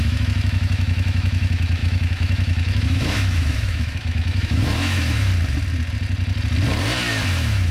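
BMW F 850 GS parallel-twin engine idling, heard close at its stock silencer, with four throttle blips whose revs rise and fall back to idle, about two seconds apart.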